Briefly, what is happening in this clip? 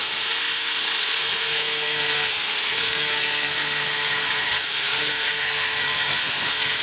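Handheld electric angle grinder running steadily with its wheel held against stainless steel, grinding a point onto the metal. It makes a constant motor whine over a loud grinding hiss.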